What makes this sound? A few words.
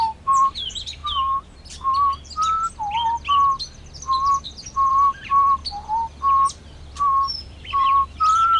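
whistled call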